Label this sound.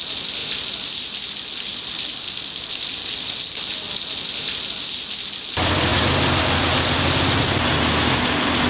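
rain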